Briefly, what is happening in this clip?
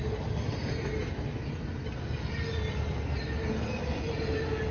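Loaded double-stack container well cars of a freight train rolling past, with a steady low rumble of wheels on rail. A wavering, sustained wheel squeal runs over the top.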